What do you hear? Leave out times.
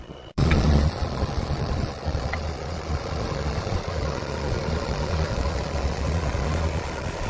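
Belarus MTZ tractor's diesel engine running steadily as it pulls a tall cassava trailer past and away.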